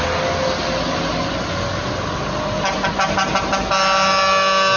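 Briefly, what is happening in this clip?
Heavy trucks running along the road.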